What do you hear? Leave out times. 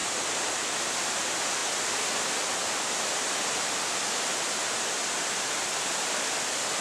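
A wide curtain waterfall, many thin falls pouring over a rock face into a pool, making a steady, unbroken rush of water with much hiss.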